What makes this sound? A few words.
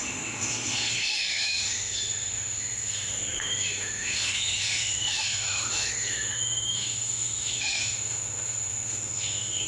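birds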